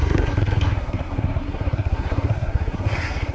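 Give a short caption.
Single-cylinder engine of a TVS Apache RTR 160 4V motorcycle running at low revs, its firing pulses heard as a rapid, even beat.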